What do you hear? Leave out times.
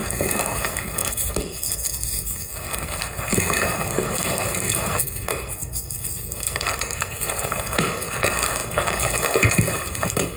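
Reformed white gym chalk being crushed and crumbled in the hands, a continuous string of soft crunches and crackles as the pressed blocks break apart into powder, with sharper cracks now and then.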